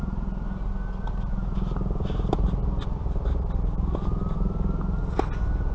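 Steady low wind rumble buffeting the microphone, with a few sharp racket-on-ball hits of a tennis rally, the loudest about two and five seconds in.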